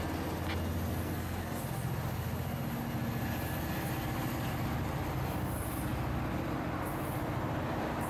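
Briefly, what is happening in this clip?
Tri-Rail diesel locomotive passing close by with its engine running in a steady low hum, along with rolling wheel and rail noise and a few short high-pitched squeals.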